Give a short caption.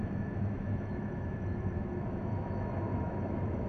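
Long freight train hauled by seven diesel locomotives working upgrade.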